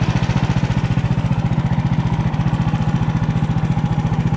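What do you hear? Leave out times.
Engine of a small open off-road vehicle running steadily under way.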